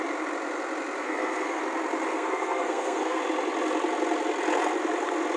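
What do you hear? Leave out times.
JCB 3DX backhoe loader's diesel engine running steadily as the backhoe digs.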